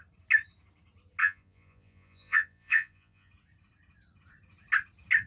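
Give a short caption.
Yellow-vented bulbul calling.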